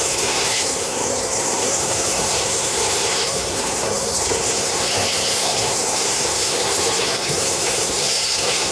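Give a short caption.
Hot-water extraction machine's vacuum pulling air and water through a Sapphire Scientific Upholstery Pro hand tool as it is worked over a car seat.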